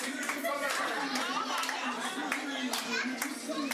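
A group of people clapping their hands together in time, a steady beat of roughly two to three claps a second, with voices over it.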